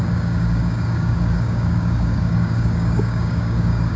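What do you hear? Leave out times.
Steady low mechanical hum, unchanging throughout, like a motor or fan running in the room.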